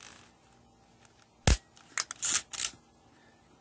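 Hard plastic clicks from a 3D-printed K battery being pressed into a Kodak Pocket Instamatic 60's battery compartment: one sharp click, then a quick cluster of smaller clicks and scrapes. The battery is slightly too big and won't seat fully against the electrodes.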